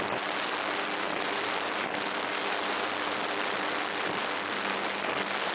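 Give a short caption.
Wind rushing over the onboard camera's microphone on a Slow Stick electric RC plane in flight, with the steady hum of the motor and propeller underneath.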